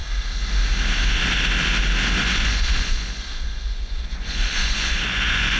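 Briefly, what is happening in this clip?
Skis sliding and scraping over groomed snow on a downhill run, with wind rumbling on an action-camera microphone.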